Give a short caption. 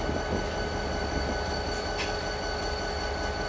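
Chicago and North Western SD40-2's 16-cylinder EMD 645 diesel running, heard from inside the cab, with the wheels rolling on the rails beneath.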